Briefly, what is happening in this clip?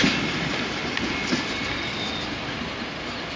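A freight train of oil tank wagons rolling away on the rails.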